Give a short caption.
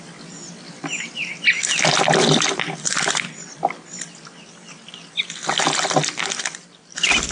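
Eastern bluebird bathing in shallow water.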